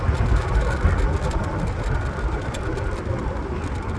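Wind buffeting the microphone and tyre rumble on asphalt from a moving electric scooter, a steady low rumble with a few faint ticks.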